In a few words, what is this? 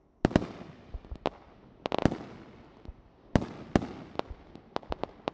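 fireworks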